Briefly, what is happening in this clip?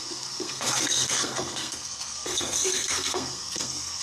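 Metal ladle scraping and clinking against an aluminium cooking pot as chicken pieces are stirred through oil and spices. The strokes are irregular.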